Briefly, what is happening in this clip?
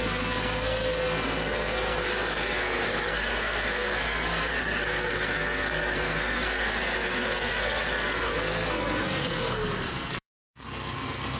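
Т-40АМ tractor's air-cooled diesel engine running steadily under load as it drags a felled log, heard from inside the cab.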